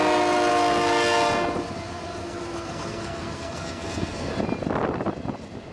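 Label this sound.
freight train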